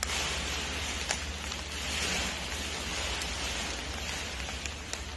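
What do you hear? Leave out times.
Crinkly foil chip bag rustling and crackling continuously as a raccoon handles it and eats from it, over a steady low hum.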